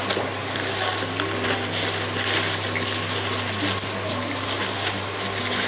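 A steady low mechanical hum, with a few light clicks and clatters over it.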